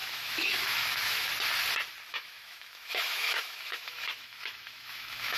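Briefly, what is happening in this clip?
Cooked rice being stir-fried into sinangag (Filipino fried rice) in a hot metal pan: steady sizzling, with the spatula clicking and scraping against the pan as it turns the rice.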